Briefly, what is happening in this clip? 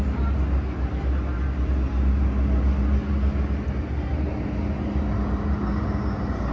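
MTR M-train electric multiple unit heard from inside the car as it slows along a station platform and comes to a stop.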